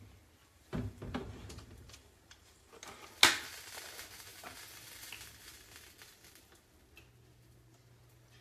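Kitchen handling of a plastic vegetable oil bottle: a couple of knocks about half a second in, then a sharp snap as the cap comes off, followed by the soft sound of oil being poured into a glass mixing bowl.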